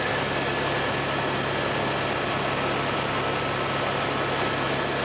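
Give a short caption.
Helicopter cabin noise in flight: a steady drone of the turbine engine and rotor with rushing air, and a faint steady whine over it.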